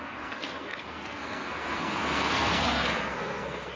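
A car passing by on an asphalt road: the engine and tyre noise swell to a peak about two and a half to three seconds in, then fade away.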